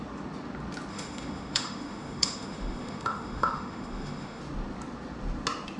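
Light clicks and clinks of kitchen utensils and dishware being handled, about half a dozen scattered through, over a steady low hum.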